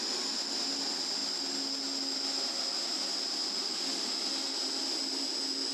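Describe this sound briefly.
Class 180 diesel multiple unit pulling away under power. Its engine noise carries a loud, steady high-pitched whine.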